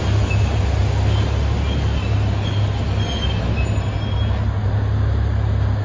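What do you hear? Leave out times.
Narrow-gauge diesel locomotive of the Matheran hill railway running as it moves along the platform: a steady deep rumble.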